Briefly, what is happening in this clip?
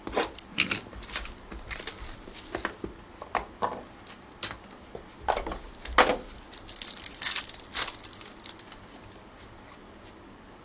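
A cardboard trading-card hobby box being opened and its packaging and cardboard insert handled.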